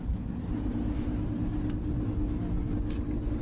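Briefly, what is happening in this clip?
Sportfishing boat's engine running steadily under way, a continuous low drone with rushing sea and wind.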